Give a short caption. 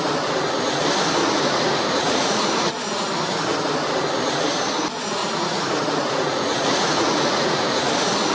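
Jet aircraft engine noise, a steady loud rush with a slowly sweeping hollow tone like a plane passing overhead, cut and restarted abruptly several times.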